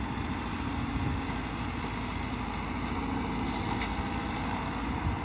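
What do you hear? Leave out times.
Mahindra Novo 605 tractor's diesel engine running under load as its Bull backhoe loader digs and loads soil.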